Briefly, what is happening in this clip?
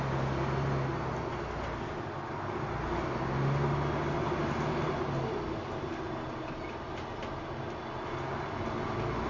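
Interior of a DAF DB250LF/Plaxton President bus under way: the diesel engine running with road and body noise.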